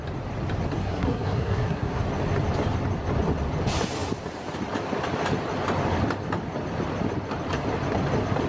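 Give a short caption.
Miniature park train running along its track, heard from one of its open cars: a steady rumble of the wheels on the rails with clacking.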